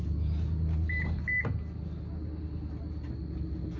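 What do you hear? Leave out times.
Toyota Camry's 2.4-litre four-cylinder engine running just after being started, a steady low hum.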